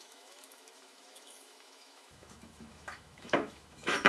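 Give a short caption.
A Golden Retriever and a German Shepherd eating spaghetti: quiet wet slurping and chewing.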